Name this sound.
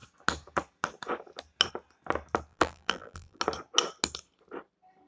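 utensil on bowl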